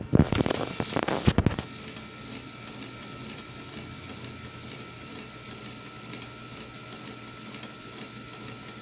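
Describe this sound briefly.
Lego one-cylinder engine model turned by its electric motor: the motor whines high and steady while the plastic gears, belt and crank whir evenly.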